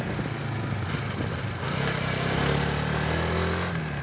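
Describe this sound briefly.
Motorcycle engine running while riding, its pitch rising and falling several times with the throttle, over steady wind and road noise.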